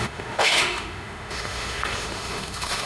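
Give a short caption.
Water trickling and dripping in an aluminium basin as raw crabs are washed and cleaned by hand.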